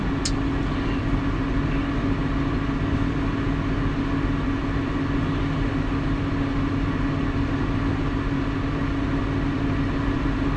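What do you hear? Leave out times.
John Deere 6155M tractor's six-cylinder diesel idling steadily, heard from inside the cab.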